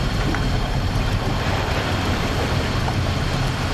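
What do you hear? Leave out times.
Twin-engined speedboat's motors running steadily under way: a low engine drone mixed with a noisy rush of water.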